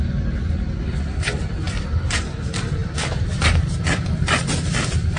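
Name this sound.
footsteps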